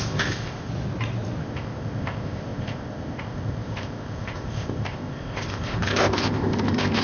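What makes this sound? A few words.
handling noise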